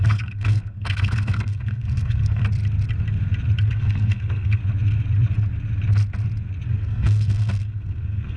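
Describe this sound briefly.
Suzuki Samurai 4x4 driving on town streets.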